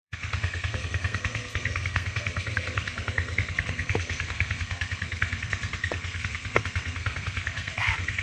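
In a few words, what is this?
engine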